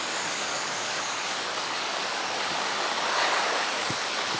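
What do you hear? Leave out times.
Steady hiss of heavy rain falling on the surface of a pool, mixed with the rush of water running into it.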